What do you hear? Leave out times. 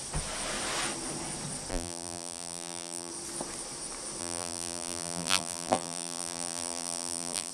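A steady, high-pitched chorus of insects, with a few sharp clicks and snaps scattered through it.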